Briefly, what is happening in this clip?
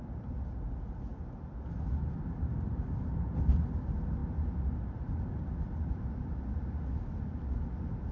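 Car interior noise while driving along a road: a steady low rumble of tyres and engine.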